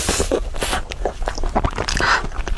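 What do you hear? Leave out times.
Biting into and chewing a cream puff with a crisp crumb-topped shell. The crust crunches in several bursts with softer wet chewing between, over a low steady hum.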